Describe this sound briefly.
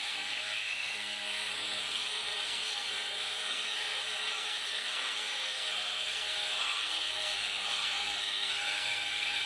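Makita XAG12 36V brushless 7-inch cordless angle grinder grinding rusty steel with an abrasive disc: a steady high whine with a grinding rasp.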